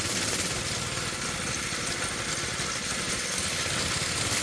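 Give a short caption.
Coleman mini bike's small single-cylinder engine running steadily while being ridden.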